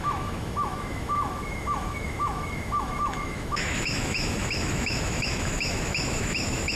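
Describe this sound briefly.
Amazon rainforest ambience: a steady high insect trill under repeated short animal calls.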